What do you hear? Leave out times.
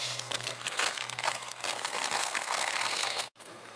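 A foil wrapper being handled and crumpled by hand.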